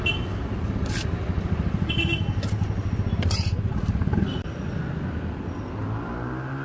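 A few sharp clicks and scrapes of a spoon against a steel pot and a foil tray as sweet corn is served, over a steady low rumble. Everything fades out near the end.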